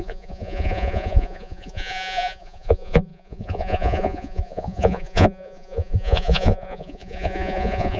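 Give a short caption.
A diver breathing, heard underwater.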